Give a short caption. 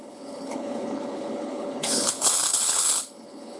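MIG welder laying short tack welds on sheet-steel body panel.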